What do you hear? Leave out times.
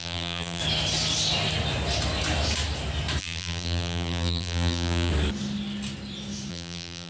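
Paper fan flowers on thin sticks being handled and pushed into a banana stem: light paper rustling and a few sharp clicks of the sticks.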